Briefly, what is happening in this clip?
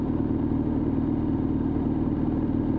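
A vehicle's engine running steadily while driving along a road, with road noise beneath it.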